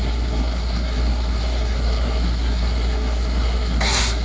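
Steady low electrical hum with an even hiss underneath, and a short soft hiss about four seconds in.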